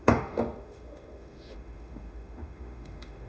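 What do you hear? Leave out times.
Kitchenware being handled and set down.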